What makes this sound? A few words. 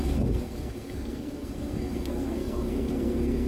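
car door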